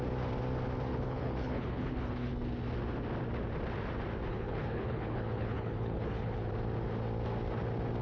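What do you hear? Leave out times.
Lexmoto Viper 125 motorcycle engine running at cruising speed, its pitch sagging and climbing again a few times as the throttle is eased and reopened, under a constant rush of wind and road noise on the bike-mounted camera's microphone.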